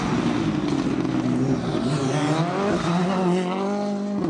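Ford Fiesta R5 rally car's engine under hard acceleration. The pitch climbs steeply and is cut twice by quick gear changes, then holds steady.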